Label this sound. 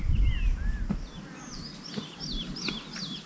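animal calls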